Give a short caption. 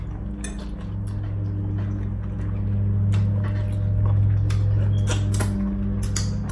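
Scattered small clicks and cracks of king crab legs being picked apart by hand.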